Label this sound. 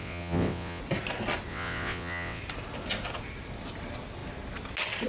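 plastic parts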